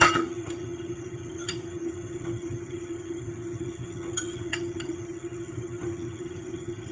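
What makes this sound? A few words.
cooking pot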